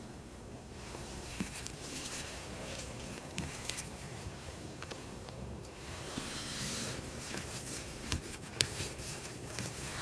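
Footsteps and rustling on a mossy forest floor strewn with leaves and twigs, with scattered small clicks. The sharpest click comes about eight and a half seconds in.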